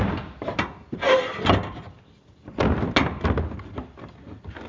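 Steel support brace being worked loose and pulled off the metal cage of an IBC tote: a run of irregular metal clanks and knocks, with a scraping stretch about a second in as the brace drags across the frame.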